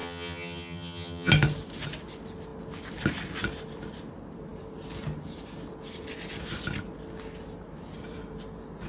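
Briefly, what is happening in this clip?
Irregular light clinks and knocks on a ceramic serving platter as fried qatayef are set down and arranged on it, over a faint steady hum.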